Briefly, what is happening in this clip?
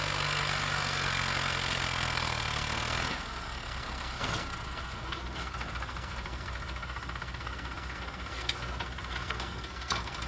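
Diesel engines of a Sonalika tractor and a JCB backhoe loader running under heavy load as the tractor strains to haul a trolley full of soil while the backhoe pushes it from behind.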